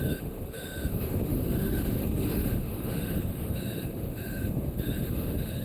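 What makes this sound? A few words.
variometer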